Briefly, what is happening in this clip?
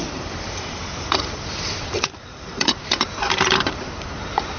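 Aluminium camping kettle being lifted off a gas stove after boiling.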